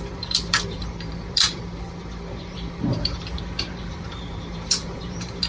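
Scattered light metallic clicks and taps from a motorcycle frame slider and its mounting bolt being handled and threaded into the frame by hand, irregular in timing, the sharpest about one and a half seconds in.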